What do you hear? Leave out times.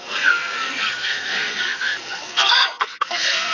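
A woman laughing hard, in bouts.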